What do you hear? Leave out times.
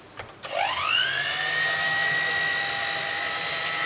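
Electric kitchen mixer beating butter for icing.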